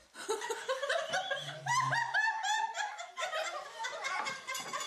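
A toddler and a woman laughing, with a quick run of repeated giggles about two seconds in.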